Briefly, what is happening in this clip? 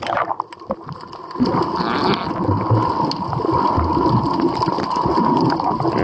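Muffled underwater sound of swimmers and bubbles.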